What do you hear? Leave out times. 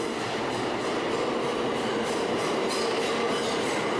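R160 subway train pulling into an underground station and running along the platform.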